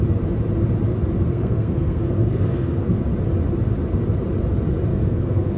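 Tractor and nearby combine engines running, a steady low rumble with a constant hum, heard from inside the tractor cab.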